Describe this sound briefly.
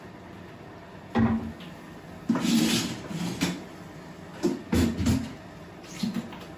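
Several sharp knocks and clunks of bathroom objects being picked up and set down on a toilet lid and tiled floor.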